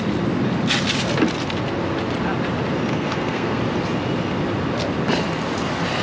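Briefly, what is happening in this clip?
A wooden bookshelf being handled out of a metal dumpster.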